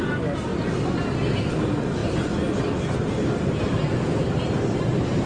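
Steady metro station ambience: a continuous low rumble with the indistinct voices of people passing.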